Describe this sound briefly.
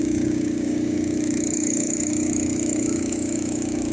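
A motorcycle engine idling steadily, a constant low hum.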